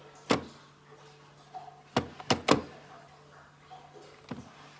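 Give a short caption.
Keys of an old plastic desk telephone being pressed and its handset handled: a series of sharp, irregular clicks and clacks.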